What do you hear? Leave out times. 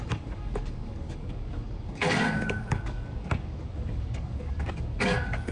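Basketball play on an outdoor court: the ball bouncing on concrete and shoes scuffing in a string of short, irregular knocks.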